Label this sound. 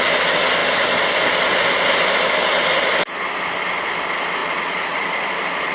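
rain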